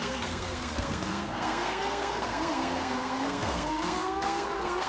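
Drift car's engine revving up and down, its pitch rising and falling several times, with tyres squealing as the car slides.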